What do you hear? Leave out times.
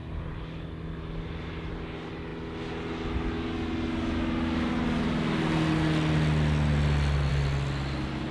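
Grob G109B motor glider flying past under engine power.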